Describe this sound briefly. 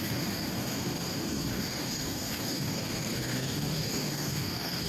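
Bottled-gas hand torch burning with a steady hiss, its flame held on a clogged, soot-caked exhaust pipe to burn out the carbon deposits.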